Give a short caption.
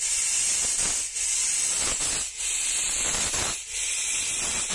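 A 1200 W fog machine jetting fog.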